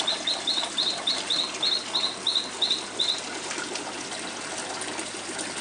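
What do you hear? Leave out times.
Water pouring steadily from a pipe into a plastic tadpole tub of a water-circulating rearing system, over a low steady hum.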